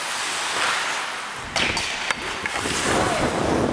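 Ice hockey skates scraping and carving on rink ice, with a few sharp clacks from hockey sticks a little under halfway through. A low rumble of wind on the microphone builds as the skater picks up speed.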